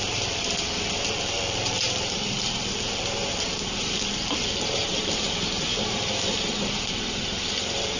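Oil sizzling under an aloo paratha frying on a hot tawa: a steady hiss with an occasional sharp crackle.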